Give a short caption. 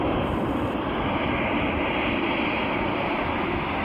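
Boeing 787 Dreamliner's Rolls-Royce Trent 1000 turbofans at approach power as the airliner flies low past with gear down and moves away.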